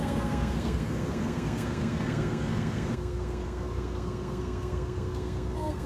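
Steady low rumble of engine and road noise inside a moving coach bus, heard from a passenger seat. About three seconds in the sound shifts and a steady hum joins the rumble.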